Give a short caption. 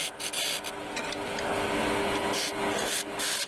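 Wood lathe parting tool cutting a groove into a spinning green pear-wood blank to separate lid from body: a rapid, rough scraping with a steady motor hum underneath, the cut easing off briefly now and then.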